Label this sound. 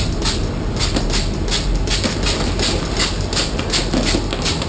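spray bottle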